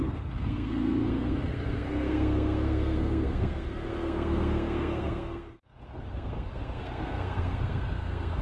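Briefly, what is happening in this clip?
Motorcycle engine heard from on board while riding at low speed, its pitch rising and falling with the throttle, with road and wind noise underneath.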